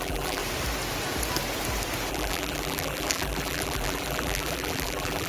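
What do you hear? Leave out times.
Steady rain falling, an even hiss with scattered drops ticking sharply close to the microphone.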